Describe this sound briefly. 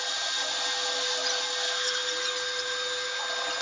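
TIG welding arc buzzing steadily with a hiss, as a bead is laid with repeated dabs of filler rod to 'stack pennies'.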